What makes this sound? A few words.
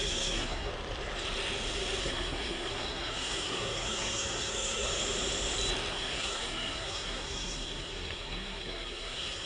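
wind noise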